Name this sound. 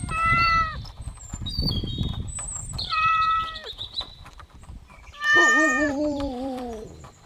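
cat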